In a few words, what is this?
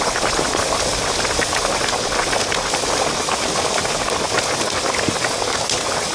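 boiling curry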